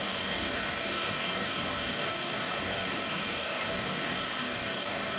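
Water rushing from a water crane into the tender of an FS 625 steam locomotive, a steady even hiss.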